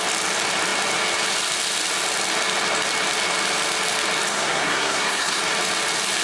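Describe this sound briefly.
Hoover WindTunnel self-propelled bagless upright vacuum (model U6630) running steadily on hose suction, a constant rush of air with a steady high whine.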